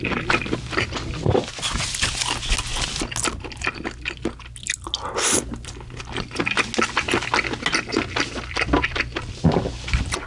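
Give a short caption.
Close-miked eating sounds of cooked king crab: wet chewing and biting of the crab meat mixed with crackling and sharp clicks as the shell and legs are pulled apart and handled.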